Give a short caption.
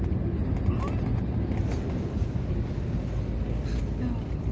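Steady low rumble of a car's engine and tyres heard inside the cabin while driving.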